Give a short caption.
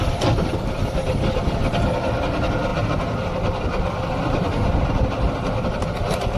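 Outboard motor of a small fishing boat running under way, with a steady rush of wind and water.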